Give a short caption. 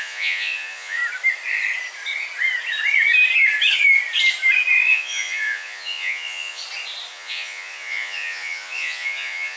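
Birds chirping and calling in several bouts of quick, high chirps, with quieter gaps between the bouts.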